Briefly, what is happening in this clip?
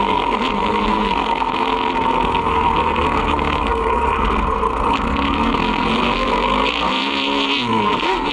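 Motocross dirt bike engine being ridden hard, revving up and falling back again and again as the rider works the throttle and gears on the dirt track.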